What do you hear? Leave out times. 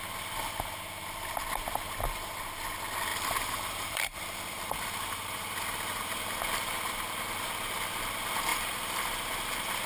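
Motorcycle engine running steadily at low speed, with sharp knocks and rattles as the bike jolts over a rough, rocky dirt road.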